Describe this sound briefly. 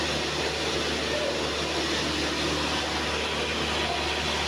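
Nylon zipper coil sewing machines running, a steady, even mechanical din with a low hum under it.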